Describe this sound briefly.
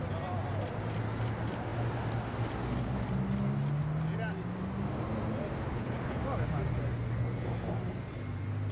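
Bugatti Veyron's quad-turbocharged W16 engine accelerating away, its note rising in pitch through one gear, dropping.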